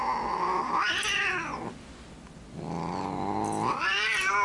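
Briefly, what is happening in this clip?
Siamese cat yowling and growling in long, drawn-out calls that swell up to a higher wail and sink back.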